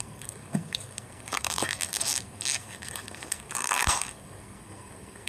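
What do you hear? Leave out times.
Crispy fried chicken coating crunching and crackling as the pieces are pulled apart by hand, with scattered sharp clicks and rustles from the cardboard box.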